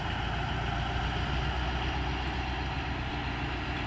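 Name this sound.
locomotive engine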